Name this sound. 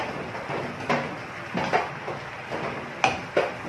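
spoon and pan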